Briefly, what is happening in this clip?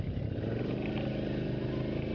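ATV engine running while riding, its pitch rising and falling with the throttle over the whole stretch, with mud and water splashing up from the tyres at times.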